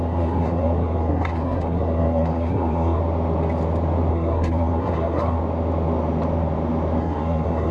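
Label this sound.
excavator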